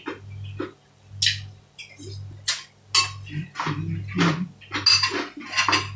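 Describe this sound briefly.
Metal spoon clinking and scraping against a ceramic bowl while eating noodles in curry, with scattered light clicks and a few sharper clinks.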